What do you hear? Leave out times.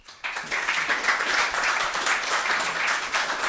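Audience applauding.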